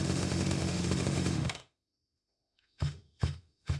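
Maruyama MBS320 brush cutter's 32cc two-stroke engine running steadily just after a pull start, then cutting off abruptly about two seconds in. Near the end come three short bursts as the starter rope is pulled again and the engine fires.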